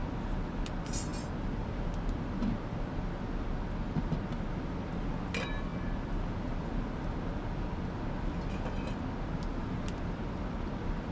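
Aluminium pot lid and metal cookware clinking as they are handled. A few light clinks come, with one sharp ringing clink a little past halfway, over a steady rushing noise.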